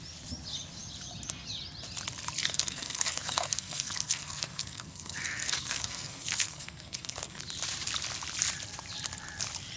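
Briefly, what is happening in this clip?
Hands squeezing and crumbling wet sand-cement paste in a small pool of water, with sloshing and trickling and many gritty crackles.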